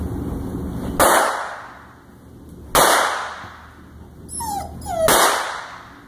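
Three sharp starter-pistol shots, about two seconds apart, each ringing off briefly. Just before the third, a puppy gives a short high falling cry.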